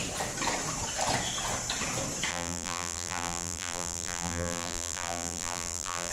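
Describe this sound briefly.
Pig eating watermelon rinds from a trough.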